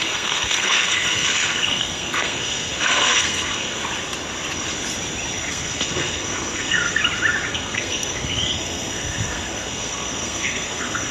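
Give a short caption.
Outdoor natural ambience.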